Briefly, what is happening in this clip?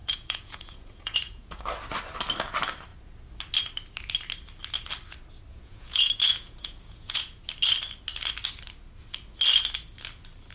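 Sticks of blackboard chalk clicking and clacking against each other as they are handled and stacked: many sharp, irregular clinks, with a few longer rattling shuffles of the bundle.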